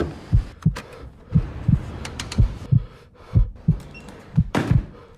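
Low thumps in pairs like a heartbeat, about one pair a second, with faint clicks between them: a heartbeat-style soundtrack beat.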